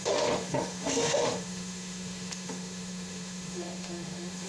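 Steel plate lid clanking and scraping against a dough-sealed biryani pot as it is taken off, two short clatters in the first second and a half: the dum seal being broken open.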